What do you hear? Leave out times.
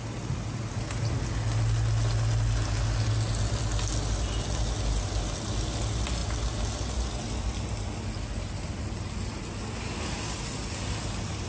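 Sliced bitter gourds (karela) frying in plenty of hot oil in a wok, with a steady sizzle while they are stirred with a spatula.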